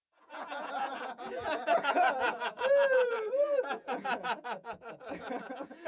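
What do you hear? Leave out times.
A group of boys laughing together: many overlapping giggles and chuckles.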